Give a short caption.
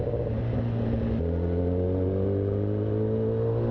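Inline-four 1000cc superbike engine pulling hard through the gears. Its pitch climbs steadily.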